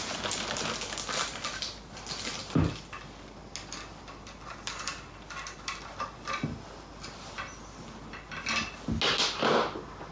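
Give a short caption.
Plastic wrapping crinkling as parts of a baby changing table are handled during assembly.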